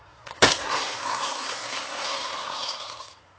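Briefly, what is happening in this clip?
Skateboard wheels rolling on concrete, broken by sharp clacks of the board popping and landing.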